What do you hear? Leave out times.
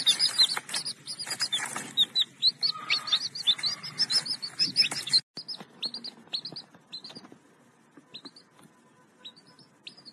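Young chicks peeping.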